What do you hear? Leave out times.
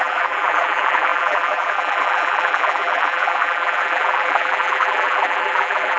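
Steady rush of river water over a riffle.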